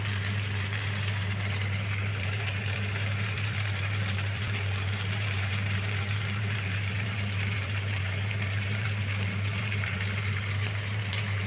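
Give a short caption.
A steady low motor hum, unchanging throughout, under a soft even sizzle from a pan of macaroni on a gas stove, with a few faint clicks.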